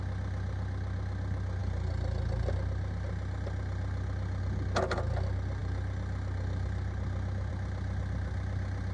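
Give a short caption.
Case 580N backhoe loader's 90 hp turbo diesel engine running steadily.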